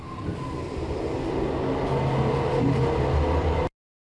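Elevator car in motion: a steady low rumble and hum that grows gradually louder, then cuts off suddenly near the end.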